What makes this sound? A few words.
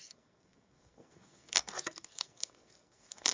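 trading cards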